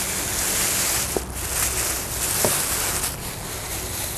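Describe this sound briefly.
Thin plastic takeout bag crinkling and rustling as it is pulled away from a takeout container, with a few light clicks and taps.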